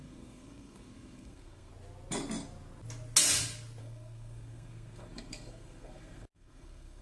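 Kitchen cookware handling over a low steady hum: a light knock about two seconds in, then a sharp metal clank about three seconds in that rings away over half a second.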